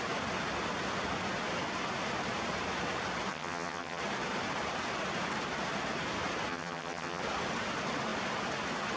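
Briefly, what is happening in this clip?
Heavy rain falling steadily, an even, unbroken hiss of water.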